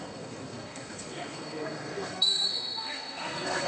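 Referee's whistle: one sharp blast of a steady high pitch about two and a half seconds in, fading within about a second, which restarts the wrestling bout. Voices echo in the hall around it.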